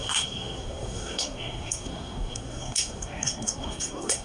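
Plastic screw cap of a black ink refill bottle being twisted and handled, giving about six sharp, irregular plastic clicks.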